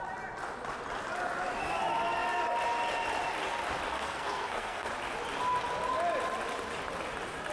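Scattered applause and calling voices from a small crowd in a school gymnasium, swelling about one and a half seconds in.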